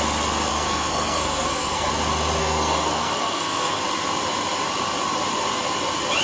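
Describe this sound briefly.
Manual combination milling machine running.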